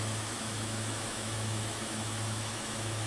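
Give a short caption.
TIG welding arc on a steel pipe joint.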